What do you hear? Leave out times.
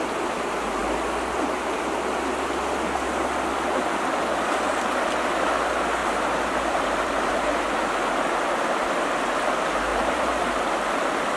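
Steady rushing of a shallow flowing stream.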